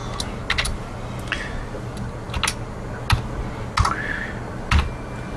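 Computer keyboard keystrokes: about eight sharp, separate clicks at irregular gaps of roughly half a second to a second, over a faint steady low hum.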